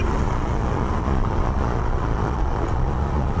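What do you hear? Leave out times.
Honda CB150F's single-cylinder four-stroke engine running steadily at cruising speed, mixed with wind and road noise from riding through traffic.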